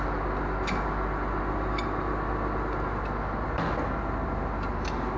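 Hand tools being handled: a few light metal clicks and one louder clank a little under four seconds in, over a steady low hum.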